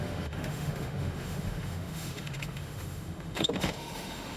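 Car driving on a wet road, heard from inside the cabin: a steady low engine and tyre rumble, with a sharp knock a little before three and a half seconds in.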